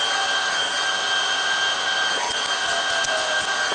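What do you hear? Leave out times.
Steady, high-pitched whine of shop machinery.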